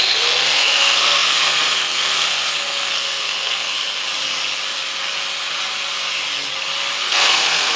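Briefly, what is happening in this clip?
Angle grinder with an abrasive disc grinding rust off the steel jaw of an old adjustable spanner: a steady motor whine over a loud grinding hiss.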